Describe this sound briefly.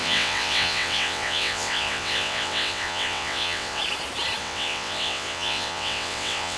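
Birds chirping in fast, continuous runs of quick repeated notes over a steady background hiss.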